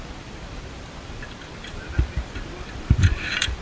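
Steel zipline carabiners clinking and clicking as they are handled on the cable trolley: a few soft knocks, then a short run of sharp metallic clicks about three seconds in.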